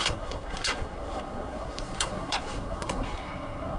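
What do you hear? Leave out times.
Steady road and engine rumble inside a moving car's cabin.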